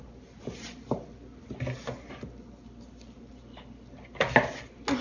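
A few light knocks and taps of a utensil against a mixing bowl as flour is stirred into a dough, louder near the end.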